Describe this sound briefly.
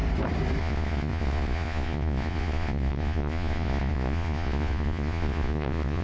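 Steady low rumble of engine and road noise heard inside a moving vehicle at highway speed, with some wind noise.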